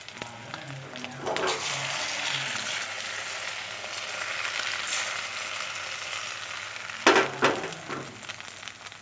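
Beaten egg for an omelette frying in a pan, a hissing sizzle that swells about one and a half seconds in, holds, and fades near the end. Two sharp knocks come near the end.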